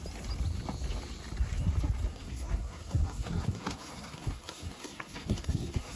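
Hooves of zebu (Brahman-type) cattle walking and trotting on a dirt track: irregular thuds and knocks as several animals pass close by.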